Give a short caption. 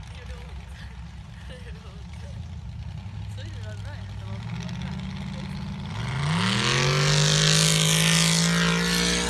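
Car engine running hard at high revs.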